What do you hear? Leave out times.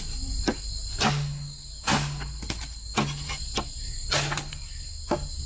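Machete striking green bamboo poles: sharp, irregular knocks, often several in quick succession, over a steady high drone of insects.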